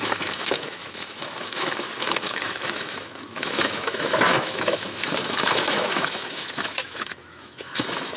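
Black plastic garbage bags rustling and crinkling as they are rummaged through, with irregular sharp crackles and a brief lull near the end.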